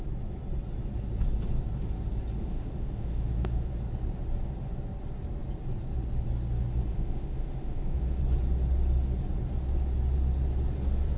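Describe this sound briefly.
A car driving at road speed, heard from inside the cabin: a steady low rumble of engine and tyres on the road.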